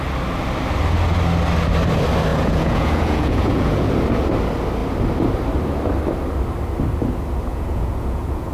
mainz-gonsenheim, weserstraße: garten - the city, the country & me: garden
cars passing over bumps
the city, the country & me: october 15, 2010